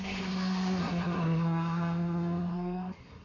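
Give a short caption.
Rally cars at full speed on a wet tarmac stage.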